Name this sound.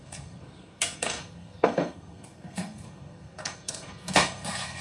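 coffee beans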